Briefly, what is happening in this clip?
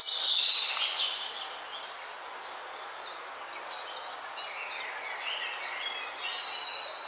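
Several small birds singing and chirping with short, varied high notes.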